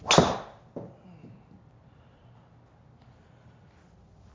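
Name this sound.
golf drive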